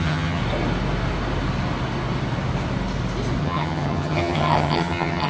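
Steady low hum of a large hall's room noise, with faint distant voices coming in about four seconds in.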